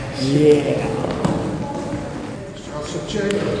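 A man's voice briefly, then a few sharp slaps as hands and forearms strike during a two-person Wing Tsun hand drill on a sports-hall floor.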